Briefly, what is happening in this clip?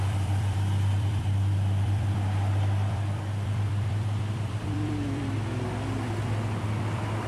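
Heavy diesel trucks driving past one after another, engines running under load. For much of the time a loaded Hino 500 cargo truck's engine gives a loud, steady low drone.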